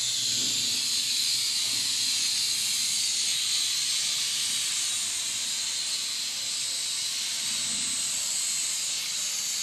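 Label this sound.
quadcopter drone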